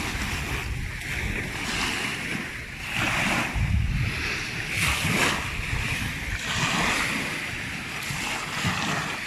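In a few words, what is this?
waves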